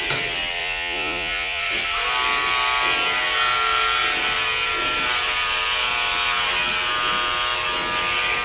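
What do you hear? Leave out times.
Electric hair clippers buzzing steadily while cutting a boy's short hair.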